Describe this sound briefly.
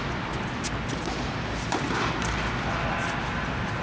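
Tennis balls struck by racquets in a doubles rally.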